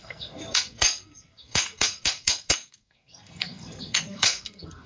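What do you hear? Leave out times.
Hammer striking a cold chisel held on a truck brake shoe, cutting out the old lining rivets: sharp metal-on-metal blows, about fifteen in irregular quick runs.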